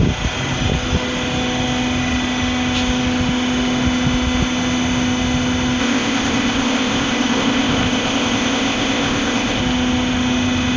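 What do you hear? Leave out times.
Hydraulic power pack running with a steady, even hum while it drives a serviced lifeboat hydraulic cylinder on a bench test.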